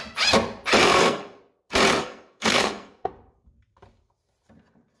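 Cordless impact driver driving a screw into wood in five short bursts of hammering, then stopping about three seconds in.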